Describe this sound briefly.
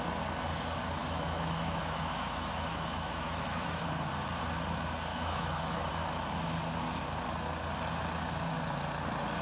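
Helicopter flying low overhead: its rotor and engine make a loud, steady din with a fast low beat.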